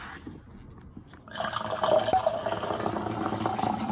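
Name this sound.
water pouring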